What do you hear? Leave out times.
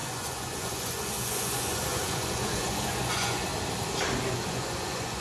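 Steady rumbling noise from a tabletop charcoal grill and its surroundings.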